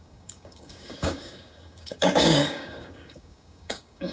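A woman's short wordless vocal sound about two seconds in, a brief sharp onset that trails off, with a smaller one near the end and a few faint clicks in between.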